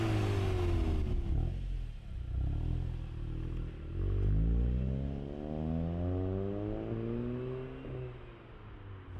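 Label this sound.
car exhaust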